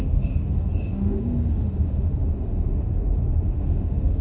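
Steady low rumble of a car driving, heard from inside its cabin: engine and road noise.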